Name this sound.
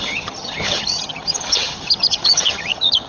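bird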